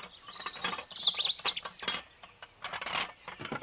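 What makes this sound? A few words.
bird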